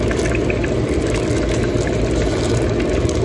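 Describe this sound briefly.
Oxygen bubbling steadily through a bottle of distilled water that humidifies the flow to a nasal cannula, a continuous even churning.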